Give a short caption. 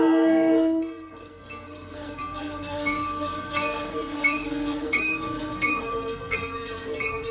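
Shore Line East train's Mafersa cab-car horn sounding the grade-crossing signal: two long blasts, a short one and a final long one, over the steady ringing of a crossing bell. Afterwards the train rolls past, its wheels running over the rails.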